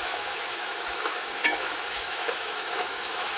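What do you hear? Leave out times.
Plantain strips deep-frying in hot oil: a steady sizzle with small crackles as a metal fork stirs them.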